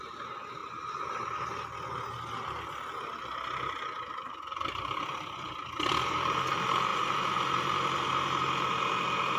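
Belarus tractor's diesel engine running steadily while it works a front-end loader, growing suddenly louder about five and a half seconds in.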